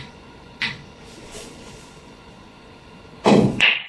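Pool break on a nine-ball rack: near the end, the cue strikes the cue ball and the cue ball smashes into the racked balls with a loud, sharp crack and clatter of ball on ball. Two faint clicks come earlier.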